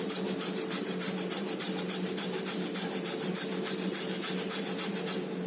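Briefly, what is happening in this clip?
Lemon rind being rubbed over a flat metal hand grater to take off the zest.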